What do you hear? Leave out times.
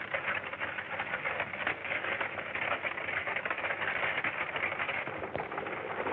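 Motor engines running.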